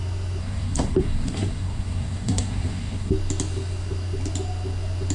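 Scattered clicks from a computer mouse and keyboard, about eight over a few seconds, as text is selected, copied and pasted, over a steady low hum.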